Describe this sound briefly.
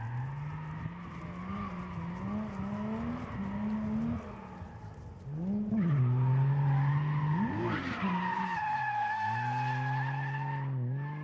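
A drift car sliding through a corner: the engine revs up and down again and again with the throttle, over a sustained tyre squeal as the rear tyres spin and smoke.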